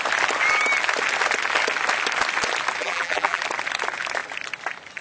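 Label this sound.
crowd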